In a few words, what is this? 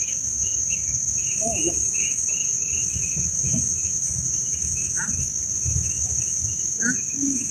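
insects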